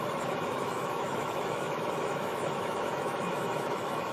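A steady, unchanging mechanical roar with a faint hum, no separate knocks or strikes.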